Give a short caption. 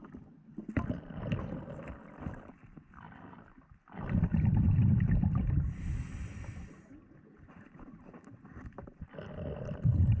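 Scuba diver breathing through a regulator underwater.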